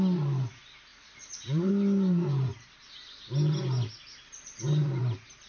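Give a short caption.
Male Asiatic lion roaring.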